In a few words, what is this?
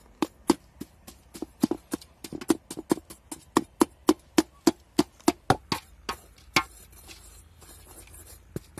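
ladle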